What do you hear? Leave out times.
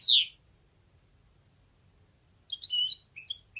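Goldfinch hybrid (mule) singing.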